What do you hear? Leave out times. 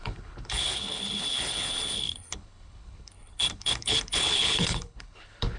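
Cordless brushless impact gun on a low torque setting rattling down the ring-gear bolts of a Detroit TrueTrac differential.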